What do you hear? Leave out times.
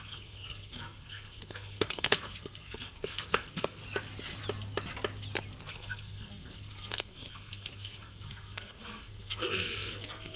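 Irregular clicks and taps of live crabs and small fish moving in a shallow metal basin, their legs and bodies knocking on the metal.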